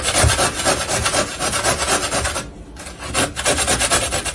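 A carrot being grated on a metal box grater standing on a wooden cutting board: quick, repeated rasping strokes, with a short pause a little past halfway.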